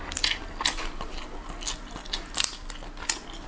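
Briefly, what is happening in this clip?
Close-miked chewing and biting of cooked prawn, with many sharp clicks and crunches throughout.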